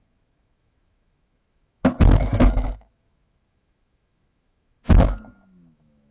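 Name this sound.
shotgun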